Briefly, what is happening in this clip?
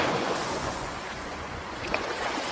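Ocean waves breaking and washing in.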